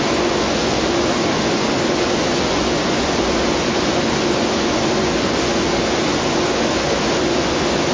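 Steady packaging-plant machinery noise: an even roar with a constant hum, unchanging throughout.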